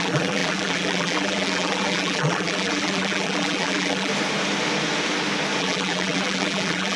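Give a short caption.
Water at a rolling boil in a pan on an electric hob: a steady hiss and bubbling over a constant low hum.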